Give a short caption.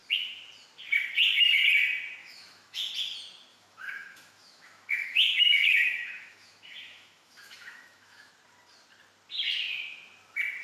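Red-whiskered bulbul singing.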